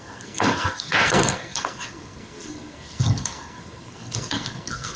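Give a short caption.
Irregular knocks and clatters of kitchenware: a plastic spoon and a lid handled against an enamel pan of raw chicken pieces, and the pan being shifted on the counter.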